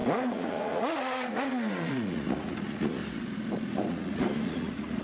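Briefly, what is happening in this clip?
BMW S1000RR sport bike's inline-four engine revving hard during a burnout, its rear tyre smoking.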